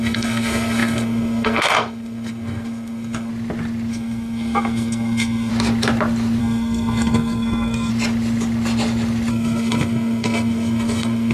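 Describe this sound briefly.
Small clicks, taps and scrapes of hands and a screwdriver working on plastic and metal parts inside an opened laptop.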